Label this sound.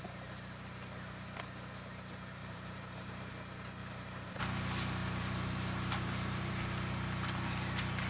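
insects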